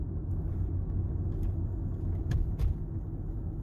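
Steady low road and tyre rumble heard inside the cabin of a Tesla electric car driving at about 24 mph. A little past halfway come two short thumps about a third of a second apart.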